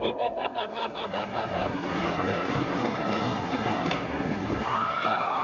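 Roller-coaster train running on its steel track, a fast even clatter of wheels at about seven clacks a second at first, settling into a steady rumble. High gliding squeals come in near the end.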